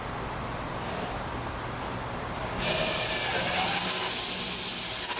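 Cordless drill starting about three seconds in, its motor whining as the bit drills a bolt hole through wood, the sound rising and falling unevenly as it cuts. A low steady shop hum runs underneath.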